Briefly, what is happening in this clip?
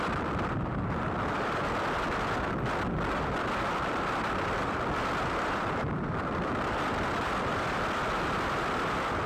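Loud, steady wind rush on the microphone from riding a two-wheeler on an open road, with the vehicle's running noise underneath.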